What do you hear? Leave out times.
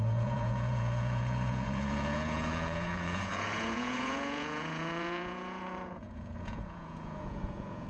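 Ferrari FF's 6.3-litre V12 heard at the tailpipes through a Tubi Style valved exhaust while driving. It holds a steady note.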